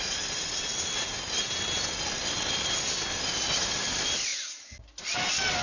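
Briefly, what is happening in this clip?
Angle grinder grinding a welded corner joint of a square steel-tube frame, the disc rasping against the metal under a high motor whine that shifts in pitch with the load.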